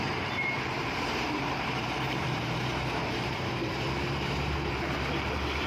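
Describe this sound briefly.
A bus engine running with a steady low hum over outdoor background noise.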